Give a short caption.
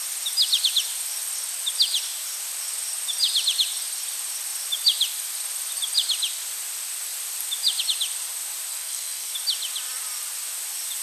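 Steady high-pitched electrical buzz from a camera microphone plugged in backwards, which recorded no real sound.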